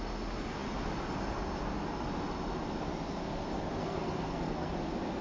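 Steady street noise: a constant low rumble and hiss with no distinct events.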